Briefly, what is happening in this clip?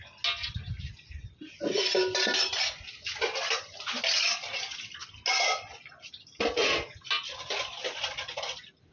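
Small whole fish being washed and handled in water in a stainless steel bowl: irregular splashing with clinks and knocks against the metal bowl.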